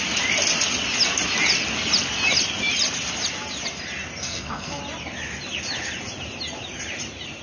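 Many young chicks peeping, a dense chorus of short high cheeps that thins out and grows quieter in the second half.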